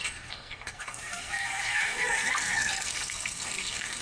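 Tap water running onto a chicken as it is bathed, starting about a second in, with a drawn-out high call from the chicken over the water in the middle.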